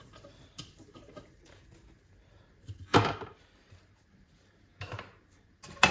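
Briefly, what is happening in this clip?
Washing up at a stainless steel kitchen sink.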